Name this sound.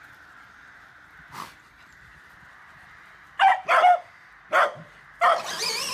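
dog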